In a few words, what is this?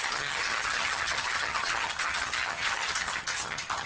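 applause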